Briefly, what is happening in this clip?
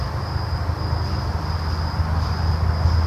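A steady high-pitched insect trill that pulses slightly, over a low rumble.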